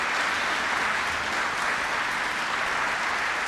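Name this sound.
applause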